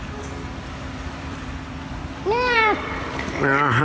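A single short meow-like call, rising then falling, about two and a half seconds in, then near the end a loud wordless shout from a man, over a steady low hum.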